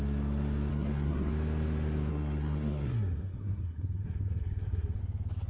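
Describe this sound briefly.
Polaris Sportsman ATV engine held at high revs under the pull of a heavy towed load in deep snow.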